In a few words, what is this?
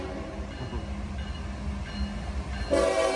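train horn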